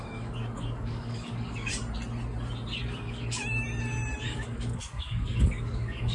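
A cat gives one clear meow of about a second, a little past the middle, over a steady low hum. A couple of low thumps come near the end.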